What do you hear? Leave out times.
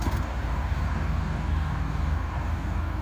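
Diesel engines of earthmoving machinery running with a steady low drone, mainly a LiuGong crawler excavator working a sandy slope.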